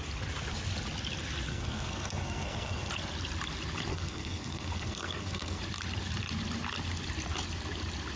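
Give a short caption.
Shallow creek water trickling steadily over stones, with scattered light clicks throughout.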